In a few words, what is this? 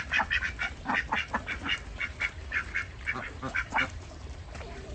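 duck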